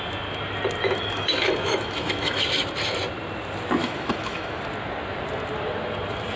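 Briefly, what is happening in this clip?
Metal knocks and clinks as the steel rear axle is pushed and tapped through the motorcycle's rear wheel hub and chain adjuster.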